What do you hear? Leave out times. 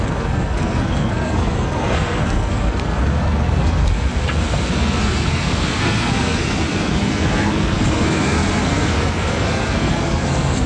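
City street traffic: a steady noise of passing cars and taxis.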